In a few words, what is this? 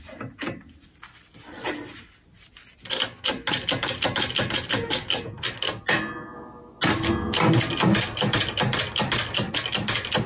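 workshop press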